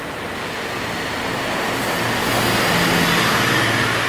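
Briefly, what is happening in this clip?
A motor vehicle driving past on the street.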